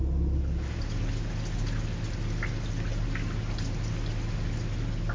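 Rain pattering, with scattered drips, on floodwater. A low steady hum stops about a second in, when the pattering begins.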